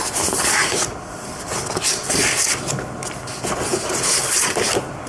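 Sheets of patterned craft paper rustling and sliding against each other as they are leafed through by hand, in several short irregular rustles.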